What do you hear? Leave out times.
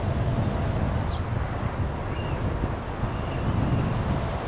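A car driving on a local road: steady low engine and tyre rumble.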